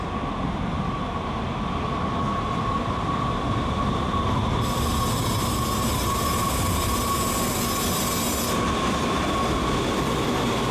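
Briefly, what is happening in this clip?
Muni Metro light-rail train running through the underground station.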